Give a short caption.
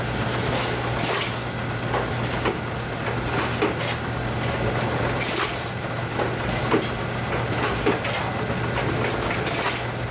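A tray former/loader packaging machine running. There is a steady machine hum and frequent irregular clicks and clatters as the jars knock together on the conveyor and are pushed onto the tray, with occasional short hisses.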